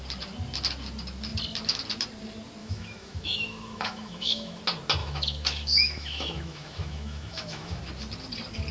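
Small metallic clicks and scrapes of a bolt being tightened on a solar panel's aluminium mid clamp on its mounting rail, first by hand and then with a long-shafted hand tool. The clicks are irregular, with a louder cluster near the end.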